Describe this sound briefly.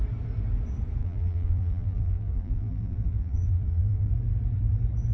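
Steady low rumble of idling vehicle engines.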